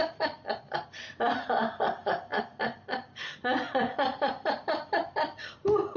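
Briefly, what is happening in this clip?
A woman laughing heartily in a laughter-club exercise: laughter done on purpose, without a joke.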